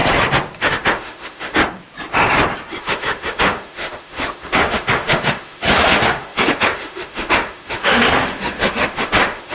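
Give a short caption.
A recorded electroacoustic sound object played back: a regularly organised rhythm of sharp taps and clicks that grows denser and louder, as if something were arriving.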